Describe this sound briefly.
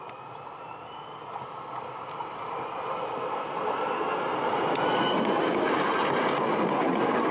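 Alstom Citadis Dualis electric tram-train running slowly along the platform and passing close by, growing steadily louder. Its motors whine in several tones that shift in pitch, over rolling wheel noise with sharp clicks from the track.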